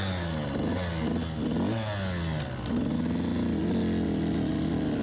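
300 cc two-stroke fuel-injected enduro motorcycle engine revved in a few throttle blips, its pitch falling and rising, then running at a steady, slightly wavering speed from about halfway. The revving clears oily, sour two-stroke residue out of the engine.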